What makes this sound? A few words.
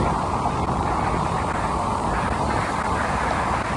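traffic noise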